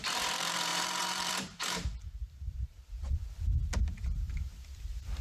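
Cordless drill driving a screw into a wooden deck rail: a few short spurts, then a steady whir for about a second and a half, stopping about one and a half seconds in, and two more brief spurts. After that, only a few light clicks and knocks.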